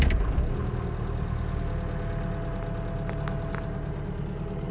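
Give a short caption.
Caterpillar 305E-2 mini excavator's diesel engine running, heard from inside the cab, with scattered clicks.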